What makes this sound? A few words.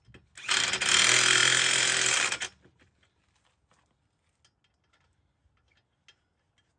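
impact wrench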